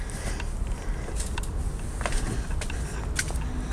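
Low rumble of handling and movement on a handheld microphone, with a few light clicks and taps scattered through it, as a person steps out of a camper van.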